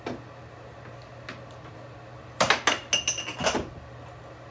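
Plastic air hockey puck and mallets clacking on a Brunswick air hockey table: two single knocks, then a quick rally of sharp clacks lasting about a second, over a steady low hum.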